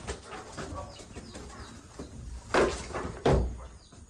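Long-handled hoe chopping into and scraping loose, packed earth, with small scrapes and falling clods throughout and two heavy strikes less than a second apart about three seconds in.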